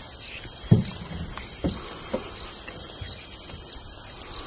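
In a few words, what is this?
insects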